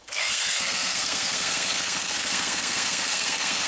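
A small stationary engine, spun over with an electric drill on its flywheel, catches under half a second in and runs steadily.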